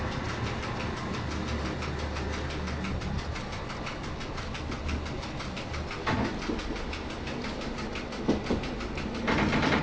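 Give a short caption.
Rhaetian Railway metre-gauge electric train heard from the cab while running: a steady rumble and clatter of wheels on rail.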